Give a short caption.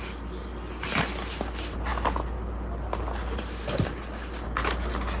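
Small cardboard product box handled by hand: light rustling and scraping of fingers on card, broken by a few sharp taps and knocks.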